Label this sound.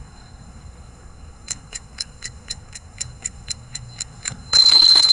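alarm clock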